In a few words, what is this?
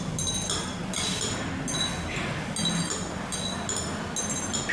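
chopsticks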